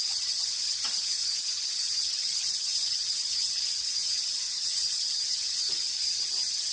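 Cumin seeds sizzling in a spoonful of hot oil in a small tadka pan, the first stage of a tempering: a steady high hiss.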